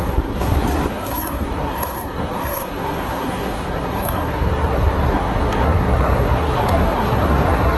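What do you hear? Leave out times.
Wind buffeting the microphone and tyre rumble of a mountain bike coasting down a paved road.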